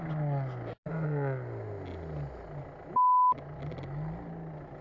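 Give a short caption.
Off-road 4x4 engines revving up and down again and again under load as the vehicles crawl through rough ground.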